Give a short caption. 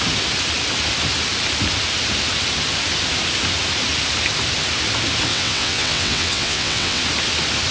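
Steady, even, high hiss with a few faint scattered ticks.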